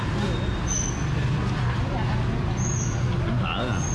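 Steady low rumble of street traffic, with people talking in the background.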